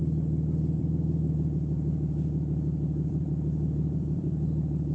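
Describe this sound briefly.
Ford BA Falcon XR6 Turbo's turbocharged straight-six through an Xforce aftermarket exhaust, heard at the twin tailpipes.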